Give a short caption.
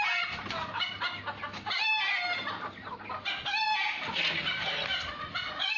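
Bantam chickens clucking and calling over and over, with crowing among the calls.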